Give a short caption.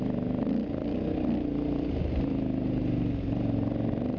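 KTM 1190 Adventure R's V-twin engine pulling up a loose gravel climb. Its note rises and falls as the throttle is rolled on to keep the rear tyre from spinning out, with gravel crunching under the tyres and wind on the microphone.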